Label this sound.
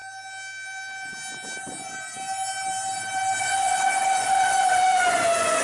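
passenger train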